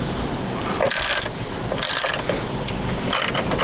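Ratchet wrench clicking in several short bursts, about a second apart, as it works a valve-cover bolt on a Caterpillar C15 diesel engine being stripped down.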